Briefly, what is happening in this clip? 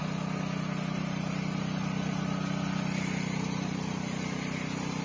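Engine of the concrete-pouring machinery running steadily at one constant speed, a continuous drone with no change in pitch while concrete is pumped.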